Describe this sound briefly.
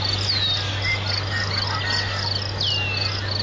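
Wetland ambience: a steady high chorus of insects.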